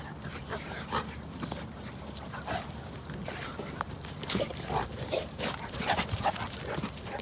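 Two Boerboel dogs play-wrestling: many short vocal noises from the dogs, with scuffling clicks, getting busier in the second half.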